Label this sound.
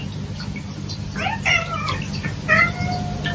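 cat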